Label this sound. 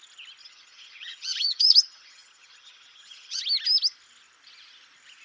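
swallow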